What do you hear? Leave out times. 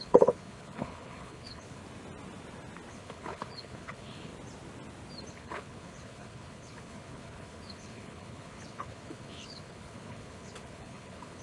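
Scattered soft taps and scuffs of a male Mrs Hume's pheasant pecking and scratching at leaf litter and grit.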